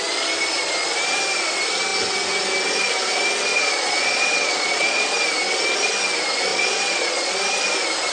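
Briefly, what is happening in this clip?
Electric three-disc floor polisher with felt buffing pads, buffing a waxed marble floor.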